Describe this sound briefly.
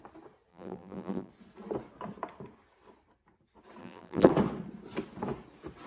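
Irregular knocks, clunks and scraping of hard plastic parts being handled and pulled apart as an old shop vac is taken apart to reach its broken power switch.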